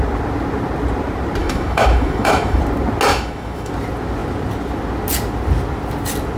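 A thin strip of bamboo being split lengthwise in half with a bamboo-splitting knife: three sharp cracks about two to three seconds in as the split runs down the strip, then two fainter ticks near the end.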